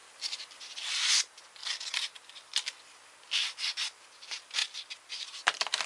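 A sanding stick rubbed against a small plastic model-kit part in short, irregular scratchy strokes, about eight of them, the longest and loudest about a second in.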